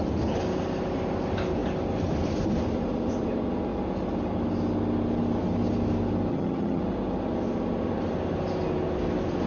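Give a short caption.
Cummins ISB6.7 six-cylinder diesel engine and Voith D851.3 automatic gearbox of a Solaris Urbino 10 city bus, heard from inside the passenger cabin while the bus drives.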